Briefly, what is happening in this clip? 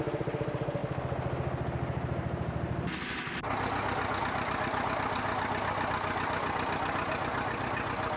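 Vintage tractor engines running steadily.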